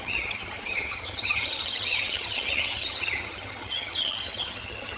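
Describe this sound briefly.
Birds chirping over the steady rush of running water, like a stream.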